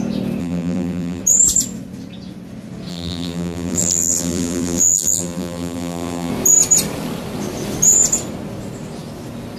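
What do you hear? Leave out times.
Male blue-crowned hanging parrot (serindit) calling.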